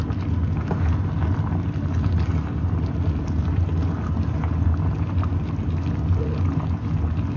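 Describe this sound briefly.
Chicken and vegetable curry soup simmering in a pan: a steady bubbling over a constant low hum.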